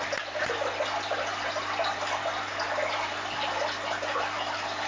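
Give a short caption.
Aquarium water trickling and splashing continuously over a steady low hum.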